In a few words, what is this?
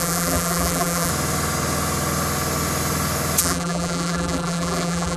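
spray gun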